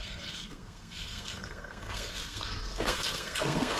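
Baitcasting reel being cranked while a hooked bass is fought, with faint rapid ticking from the reel. A louder burst of splashing comes about three seconds in as the fish jumps at the surface.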